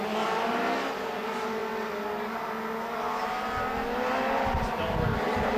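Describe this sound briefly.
Winged sprint car engines running at low, wavering revs as the cars circle slowly under caution, heard faintly.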